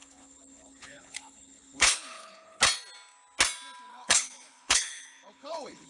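Single-action revolver fired five times in quick succession, roughly two thirds of a second apart, each shot followed by the ring of a hit steel target. The shots start about two seconds in, after a short pause while the second revolver is drawn.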